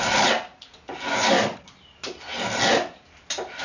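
Drawknife pulled through a wooden chair seat in slicing, skewed cuts: four rasping strokes, about one a second, each peeling off a shaving.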